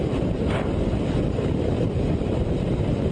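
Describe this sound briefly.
Steady, loud rush of air and motor noise from a light aircraft flying very low, picked up by a microphone on the outside of the plane.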